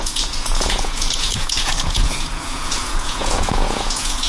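Cloth harness tape being picked at and torn off a bundle of car wires: a run of scratchy crackling with irregular sharp clicks.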